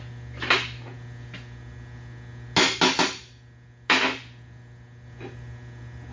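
Metal knocks and clanks as a stainless steel rudder shaft is worked into the notches of a stainless plate and a hammer is handled on a steel table. A light knock comes about half a second in, a quick run of three or four knocks about two and a half seconds in, and then one sharp clank that rings on, about a second later. A steady electrical hum runs underneath.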